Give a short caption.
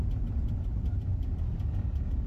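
Isuzu 6BD1-T turbo-diesel inline-six of a 1991 Isuzu FTR dump truck, running straight-piped with its blown muffler cut off, heard from inside the cab as the truck drives.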